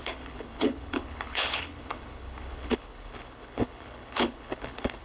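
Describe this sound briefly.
Soft clay slime, made of white glue, foaming hand wash, lotion and Daiso clay, being pressed and poked with the fingers.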